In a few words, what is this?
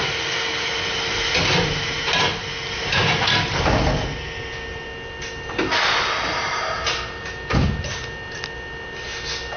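train door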